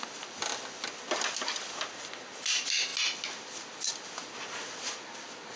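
Small toy blocks clacking and knocking together as they are handled, a handful of sharp, irregular clicks, the loudest few about two and a half seconds in.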